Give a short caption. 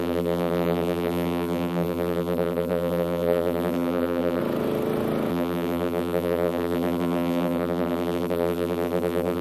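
Honda GX390 single-cylinder engine of a BCS 740 two-wheel tractor running steadily under load, driving a flail mower, its pitch dipping slightly now and then.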